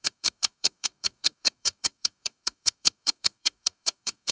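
Quiz countdown timer ticking steadily, about five sharp ticks a second, marking the time allowed to answer.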